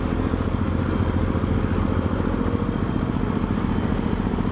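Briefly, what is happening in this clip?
Large farm tractor diesel engines running steadily.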